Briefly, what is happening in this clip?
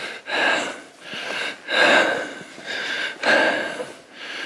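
A hill walker breathing hard close to the microphone, a rhythmic run of hissing breaths in and out, out of breath from the steep climb.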